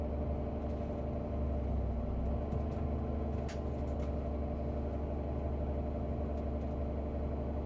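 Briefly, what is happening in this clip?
A 2016 Gillig BRT bus's Cummins Westport compressed-natural-gas engine idling steadily while the bus stands in traffic, heard from inside the cabin.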